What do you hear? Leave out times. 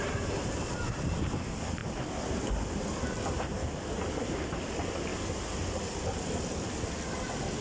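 Steady rushing ambience of a large indoor shopping mall, with water running down an artificial rock waterfall and a constant wash of noise, under faint distant voices.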